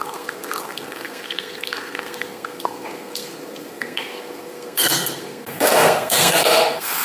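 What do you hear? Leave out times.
Steel kitchenware clattering.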